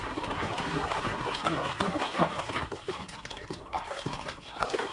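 Water running and splashing as muddy plastic toys are washed, with scattered knocks of plastic being handled.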